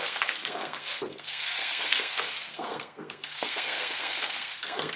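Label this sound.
air gun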